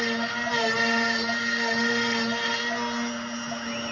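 Trim-router spindle on a NymoLabs NBX-5040 CNC router running with a steady whine while its quarter-inch upcut bit cuts MDF; about three seconds in the cutting noise drops away as the bit lifts clear of the board, leaving the motor running on its own.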